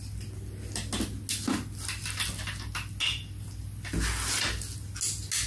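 Hard plastic and metal parts of a stick vacuum knocking and clicking as its metal extension tube is worked into the handheld body: a handful of sharp separate clicks, with a short rustle about four seconds in.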